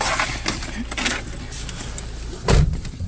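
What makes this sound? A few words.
car door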